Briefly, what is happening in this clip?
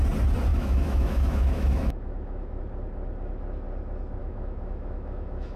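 Wind buffeting the microphone over the rumble of a ferry underway, loud and pulsing.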